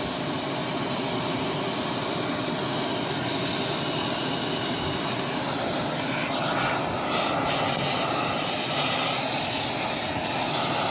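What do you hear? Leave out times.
Handheld vacuum cleaner running steadily, its nozzle sucking grit out of the grooves of a sliding door track.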